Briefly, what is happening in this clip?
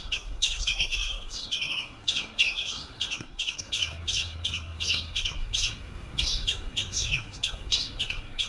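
A squirrel's repeated chirping call.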